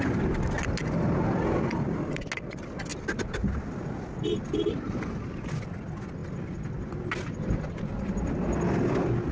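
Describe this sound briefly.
Scattered metallic clicks and clinks of hand tools and disc brake parts being handled, over a steady background of road traffic that swells and fades as vehicles pass.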